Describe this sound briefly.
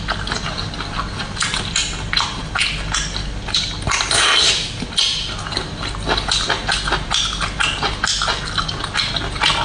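Close-miked chewing of cooked octopus tentacle.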